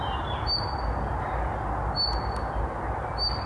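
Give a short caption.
Birdsong over a faint, steady outdoor background.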